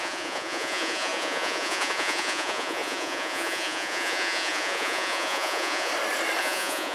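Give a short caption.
Double-stack intermodal freight cars rolling past at speed: a steady, loud rush of steel wheels on rail, swelling and easing slightly as the cars go by.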